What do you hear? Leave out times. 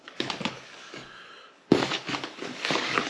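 Cardboard box and crumpled packing paper rustling and crackling as hands rummage through a parcel, in three uneven bursts with brief pauses between.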